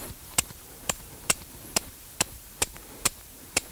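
Steel striker struck repeatedly down a piece of flint: about nine sharp, short strikes, roughly two a second, throwing sparks onto a scrap of char cloth to catch an ember.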